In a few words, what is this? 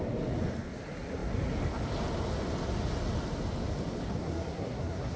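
ocean waves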